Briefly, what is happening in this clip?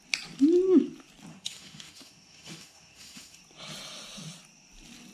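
Close-up eating sounds.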